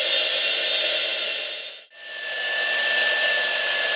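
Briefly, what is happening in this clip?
AGP C14 handheld 14-inch electric concrete saw with a diamond blade cutting wet into a concrete slab, the blade running at full speed.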